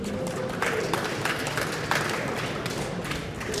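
A small seated audience applauding: scattered, irregular hand claps with faint voices beneath.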